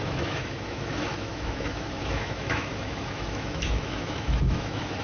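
Chicken, pineapple chunks and vegetables sizzling in a stainless steel pan as a plastic spatula stirs them, with a few short knocks and scrapes of the spatula against the pan and a low thump about four and a half seconds in.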